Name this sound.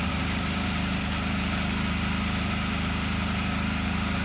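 truck engine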